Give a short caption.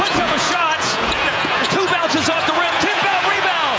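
Live basketball game sound on a hardwood arena court: sneakers squeaking and the ball bouncing over a steady crowd din.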